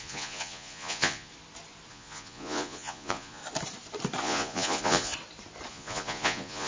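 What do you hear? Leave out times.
Plastic bag crinkling and a cardboard box rustling and scraping as things are handled and lifted out of it, in irregular short bursts.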